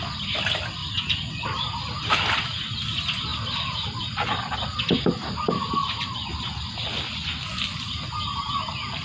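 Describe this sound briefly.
Countryside birdsong.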